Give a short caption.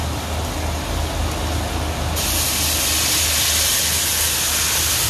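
Food sizzling in a frying pan over a steady low hum.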